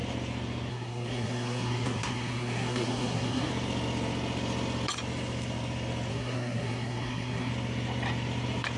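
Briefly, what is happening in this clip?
Portable bandsaw mill's engine running steadily, with scattered sharp clanks and knocks from the saw head.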